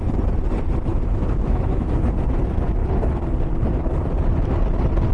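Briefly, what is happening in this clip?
Outboard-powered boats running at high speed: a steady engine drone under the rush of water and wake.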